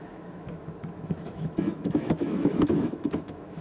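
A camera lens refocusing: a small motor whirring with irregular clicks and light handling knocks, busier from about two seconds in.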